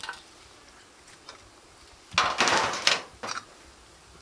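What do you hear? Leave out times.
Papaya slices tipped off a metal tray into a pot of boiling water.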